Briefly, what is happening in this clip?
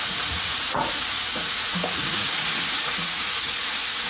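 Breaded chicken pieces deep-frying in oil in a pan, a steady sizzle.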